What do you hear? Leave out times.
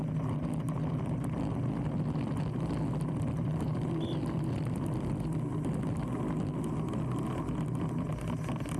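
Mountain bike ride noise recorded on the bike's camera: a steady rush of knobbly tyres rolling over a grass track, with wind on the microphone.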